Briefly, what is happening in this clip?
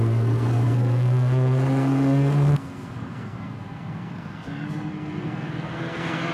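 Opel Kadett GSi race car's four-cylinder engine under hard load, heard from inside the cabin.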